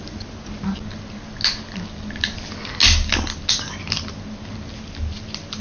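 Gloved hands pulling apart a marinated crab, its shell cracking in scattered sharp snaps. The loudest crack comes about two and a half seconds in.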